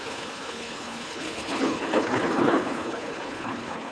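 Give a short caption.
Caterpillar 336 hydraulic excavator's diesel engine running with a steady hum while it empties a bucket of earth into a tipper truck's steel body.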